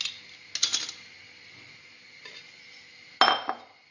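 A metal knife clicking against the rim of an upturned glass bowl as it cuts a round of tortilla dough. About three and a half seconds in comes the loudest sound: a sharp glass clink with a short ring, as the bowl is put down on the stone counter.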